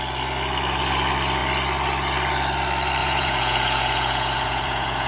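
Tractor diesel engine running steadily under load as it pulls a two-bottom plough through the soil.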